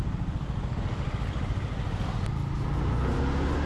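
Motorcycle engine running as the bike is ridden along a road, heard as a dense low rumble.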